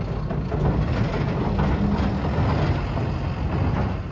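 Ford 3610 tractor's rebuilt diesel engine running at idle, a steady low rumble.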